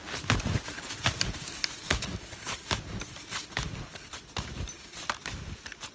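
Snowshoe footsteps in fresh snow: a steady series of soft crunches, about two a second.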